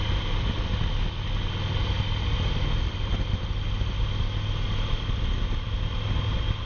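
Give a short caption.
A 2008 Yamaha Roadliner's V-twin engine runs steadily at cruising speed, mixed with the rush of wind and road noise while riding.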